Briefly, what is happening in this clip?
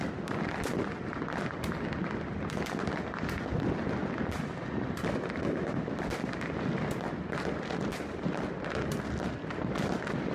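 Many fireworks and firecrackers going off at once across a city: a continuous, overlapping barrage of bangs and crackling with no pause.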